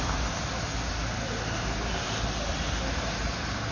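A van driving past on a wet brick street: steady engine rumble and tyre noise.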